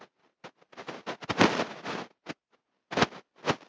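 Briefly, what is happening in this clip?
Harsh crackling distortion in irregular bursts, cutting out to silence several times.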